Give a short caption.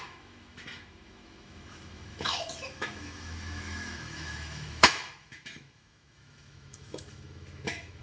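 A hammer knocking on a spoked motorcycle wheel rim held against a wooden block, beating a dent out of the rim.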